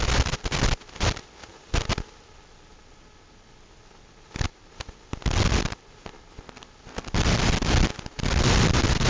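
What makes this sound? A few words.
radio static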